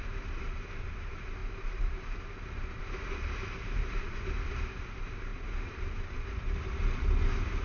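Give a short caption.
Kawasaki KLR 650's single-cylinder engine running steadily at cruising speed, with heavy wind buffeting on the helmet-mounted microphone.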